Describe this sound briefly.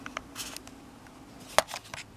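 Handling noise from fitting rubber side rails onto a 2.5-inch SSD: scattered clicks and taps with short scrapes and rubs of rubber, plastic and metal, irregular throughout.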